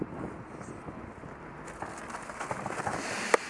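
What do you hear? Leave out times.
Handling noises at a car: scattered sharp clicks and knocks over a steady rushing noise.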